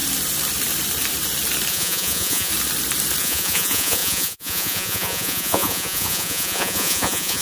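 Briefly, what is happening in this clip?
Pork ribs sizzling in a hot pan, heard in short clips cut one after another.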